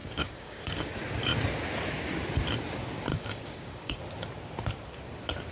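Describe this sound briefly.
A small hand tool chopping and scraping into soil and roots while a tree stump is dug out.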